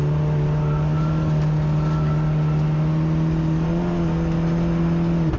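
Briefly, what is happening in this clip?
Rally car engine heard from inside the cockpit, held at high revs at a nearly steady pitch with small rises now and then.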